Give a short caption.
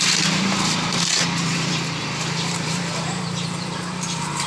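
A large black fabric bag being opened and handled: short rasps of zips and rustling fabric, several times.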